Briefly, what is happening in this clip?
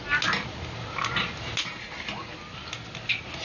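Metal perforated skimmer clinking and scraping against a metal kadai as fish pakoras are turned and lifted out of the frying oil.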